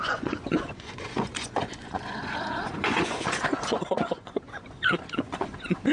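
A longboard on street pavement: its wheels and deck clatter and knock repeatedly as the rider steps on and pushes off. A short, loud yell near the end.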